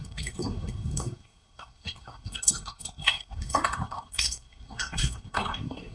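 People eating by hand: quiet chewing and the wet sound of fingers mixing watered rice (pakhala) in steel bowls, with a scatter of small irregular clicks.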